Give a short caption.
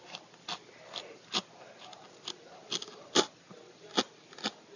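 Pen-style craft knife blade cutting the excess off woven strips against a cutting mat.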